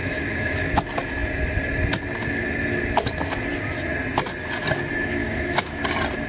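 A long-handled hand hoe chopping into dry, hard soil to dig a small hole, with about six blows roughly a second apart, each a short thud and scrape of the metal blade in the earth.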